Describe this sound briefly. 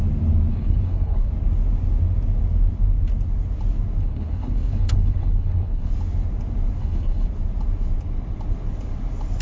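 A car being driven: a steady low rumble of engine and road noise, with the engine note rising and falling as the car speeds up and slows. A few sharp clicks sound over it.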